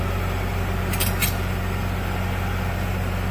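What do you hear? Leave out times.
Heavy machine's diesel engine running at a steady speed, an even low hum with no revving.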